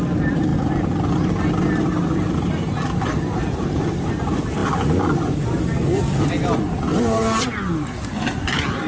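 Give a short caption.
Freestyle jet ski engine revving up and down, its pitch rising and falling as the ski is thrown through flips and spins, with water spray. Spectators' voices chatter close by.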